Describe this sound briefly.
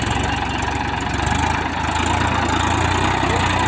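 Massey Ferguson 241 DI tractor's diesel engine working hard as the tractor strains, stuck in deep mud.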